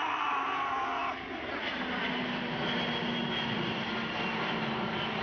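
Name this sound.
jet aircraft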